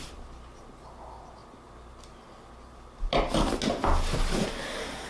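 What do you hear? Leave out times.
A small knife slitting the packing tape on a cardboard shipping box in a run of quick scraping strokes.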